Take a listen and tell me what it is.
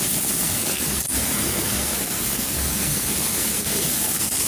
Content warning
breath, inhale, smoke, smoking